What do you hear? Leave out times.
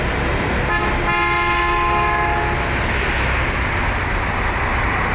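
Busy street traffic heard from a moving scooter: a steady low rumble of engines and road noise.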